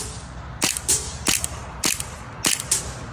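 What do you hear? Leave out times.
Lancer Tactical Knightshade Hi-Capa gas blowback airsoft pistol firing.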